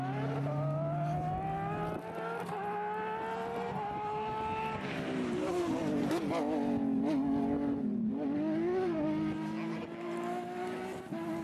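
Rally car engines on a stage. One car accelerates away with its engine pitch rising. From about four and a half seconds in, the revs swing up and down, then settle as the next car approaches.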